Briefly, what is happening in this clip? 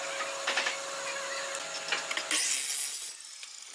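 Jointer planing wooden boards: the machine's steady hum with the rasping cut of the cutter head, pass after pass, broken by short pauses between boards.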